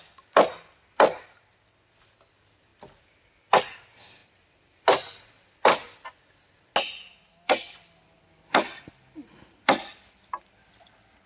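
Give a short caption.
Machete chopping into a wooden pole.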